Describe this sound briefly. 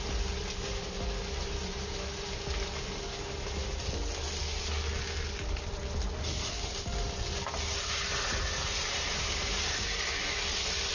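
A sous-vide-cooked T-bone steak searing in melted butter in a nonstick wok.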